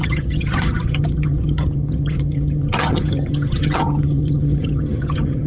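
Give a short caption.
Water splashing and dripping in small irregular spatters over a steady low hum.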